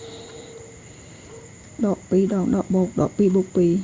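A man's voice speaking a few short syllables in the second half, over a steady faint high-pitched whine in the background.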